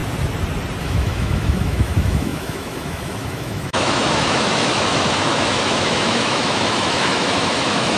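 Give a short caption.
Heavy rain and strong wind of a storm.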